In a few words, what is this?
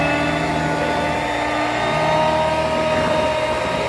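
hand mixer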